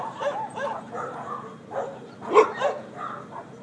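Dog barking and yelping in short, repeated calls, the loudest about two and a half seconds in, as it is chased with a catch rope.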